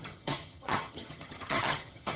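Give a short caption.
Cardboard hobby boxes of trading cards being taken out of a cardboard master case and set down on a stack.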